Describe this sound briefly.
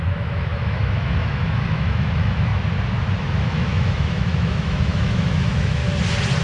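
Airbus A330-300 airliner's jet engines passing on its landing approach.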